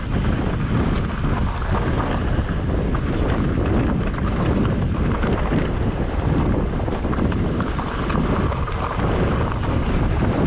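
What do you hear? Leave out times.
Wind buffeting a GoPro microphone while a mountain bike rolls steadily down a rocky desert trail, its tyres running over loose dirt and stones.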